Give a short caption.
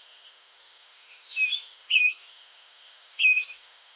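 Songbirds singing and calling.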